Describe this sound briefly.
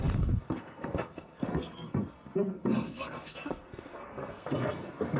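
Handling noise from a handheld camera pressed against clothing: jacket fabric rustling and brushing over the microphone.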